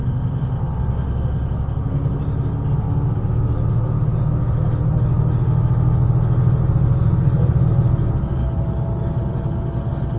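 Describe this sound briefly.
MAN NG 313 articulated bus's six-cylinder diesel engine running while under way, its note rising slightly under load.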